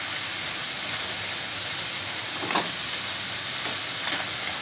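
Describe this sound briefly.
Potato strips deep-frying in hot oil in a frying pan: a steady sizzle. About eight sharp clicks and knocks stand out above it.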